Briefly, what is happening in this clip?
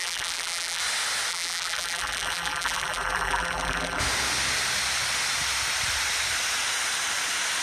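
Water pouring down a stone-lined chute at a hot spring source, a steady rushing hiss.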